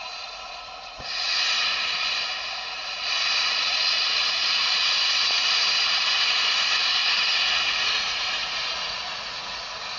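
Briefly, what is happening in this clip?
Steam railmotor No. 93 hissing loud steam from beneath its underframe as it gets under way, the hiss rising and falling in long surges.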